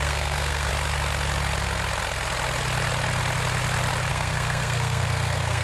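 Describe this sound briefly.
High-wing single-engine propeller plane running on the ground, a steady engine drone whose pitch shifts several times as the engine speed changes, with a loud rushing propeller noise over it.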